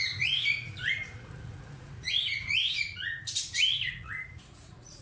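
Budgerigar chirping close by: a quick run of bright, sweeping chirps, a short pause, then a longer run that stops near the end.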